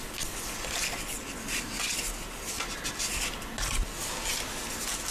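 Trading cards being flipped through by hand: soft slides and small clicks of card stock against card stock, with a slightly louder tap about three and a half seconds in.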